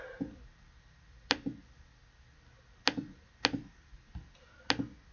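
Computer mouse button clicking: four sharp clicks, spaced about a second or more apart, with a couple of fainter ones between.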